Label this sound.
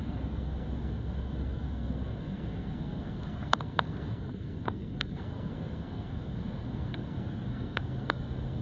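vehicle engine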